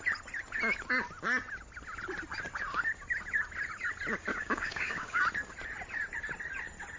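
Several ducks quacking in a continuous run of short, overlapping calls, with a few louder quacks about half a second in.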